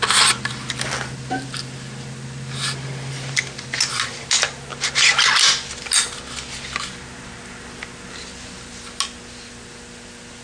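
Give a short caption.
Sharp metallic clicks and clacks from an AR-15 rifle (Sig Sauer M400) being handled, with its magazine out.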